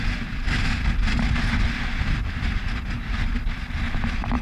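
Wind buffeting the camera microphone: a loud, rumbling rush that rises and falls, with a few sharp clicks near the end.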